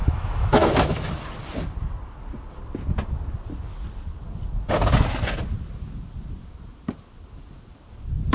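A metal snow shovel scraping and scooping snow across a pickup truck's bed, twice in long scrapes, with a few sharp knocks of the shovel in between and snow being packed into the exhaust stack. A low wind rumble on the microphone runs underneath.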